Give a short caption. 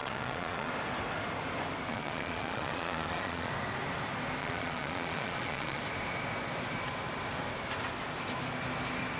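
Heavy diesel earthmoving machinery running: a Liebherr R992 hydraulic excavator digging broken rock.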